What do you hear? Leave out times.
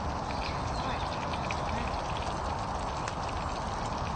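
Camping stove running steadily under a frying pan, with scattered faint crackles of food frying.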